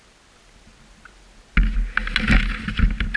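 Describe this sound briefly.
2012 Honda CRF250R dirt bike's single-cylinder four-stroke being ridden, heard muffled through a GoPro housing.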